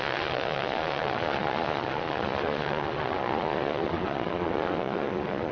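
Jet noise of a low-flying F-16 fighter: a steady rushing sound with no break, its highest hiss thinning out near the end.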